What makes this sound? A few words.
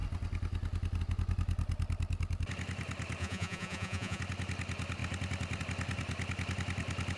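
motorcycle exhaust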